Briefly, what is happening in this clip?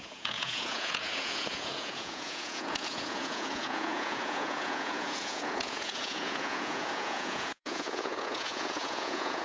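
Steady rushing noise of wind on the camcorder's microphone mixed with snowboards sliding over packed snow.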